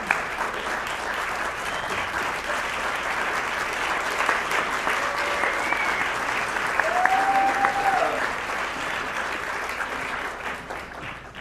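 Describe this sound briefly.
Concert audience applauding, with a few whoops rising over the clapping.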